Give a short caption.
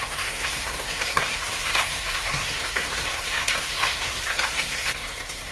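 Bacon-wrapped biscuits frying in hot oil.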